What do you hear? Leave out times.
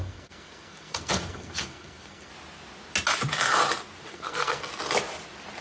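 Irregular knocks, clacks and clatters of objects being handled and set down.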